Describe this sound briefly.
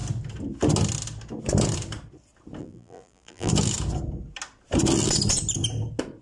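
Jawa ČZ 150/352 two-stroke single engine being turned over in short strokes, about ten of them.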